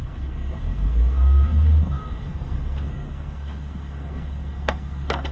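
A vehicle's reversing alarm beeps twice, a longer beep then a short one, over a steady low rumble. A few sharp clicks come near the end.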